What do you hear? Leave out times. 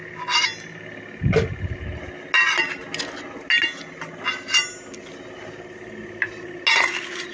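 A steel serving spoon clinking and scraping against a steel bowl and plates in a series of sharp, ringing clicks as curry is dished out onto rice.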